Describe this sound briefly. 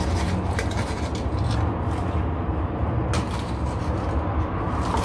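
A plastic scoop pouring and scraping cactus substrate into a terracotta pot around a repotted succulent, in a run of short rustles and scrapes over a steady low hum.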